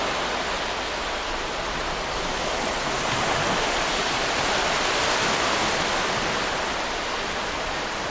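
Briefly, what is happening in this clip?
Ocean surf.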